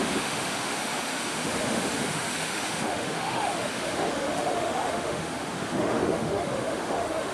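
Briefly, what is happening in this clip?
Sea surf breaking and washing up the beach, with wind buffeting the microphone.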